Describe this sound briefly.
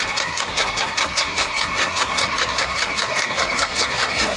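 Electric-motor-driven chaff cutter running, the blades on its belt-driven flywheel chopping green fodder in a rapid, even clatter. A steady high motor whine sounds over the chopping.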